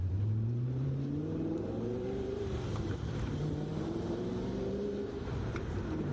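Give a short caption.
2005 Cadillac CTS-V's LS6 V8 through a custom 3-inch exhaust with SLP Loud Mouth mufflers, heard from inside the cabin.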